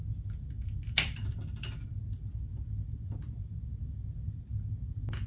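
Long-nosed utility lighter clicking as it is fired to light a jar candle: a few sharp clicks, the loudest about a second in, over a low steady hum.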